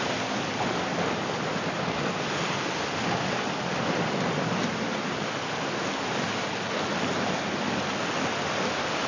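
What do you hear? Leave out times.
Nor-Tech's triple Mercury Racing 450 hp outboards running at speed over rough water, under the rush of spray and waves.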